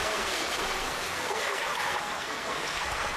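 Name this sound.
water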